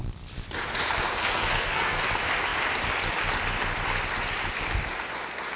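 Audience applauding, starting about a second in and tapering off near the end, with low thumps underneath.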